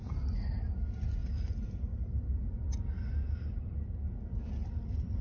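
Wind rumbling on the microphone, with a few faint crinkles and clicks from a cigarette rolling paper being handled.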